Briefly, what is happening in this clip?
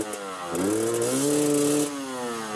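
Husqvarna TE300i 2020 enduro motorcycle's single-cylinder two-stroke engine being revved in blips.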